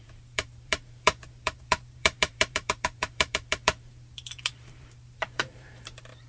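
Small ink cube tapped repeatedly against a clear photopolymer stamp to ink it: a run of about fifteen quick, sharp taps that speeds up, then a few scattered taps.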